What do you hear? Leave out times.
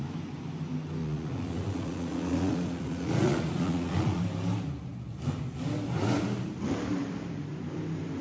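Monster truck engines revving hard, their pitch rising and falling again and again as the trucks race and jump.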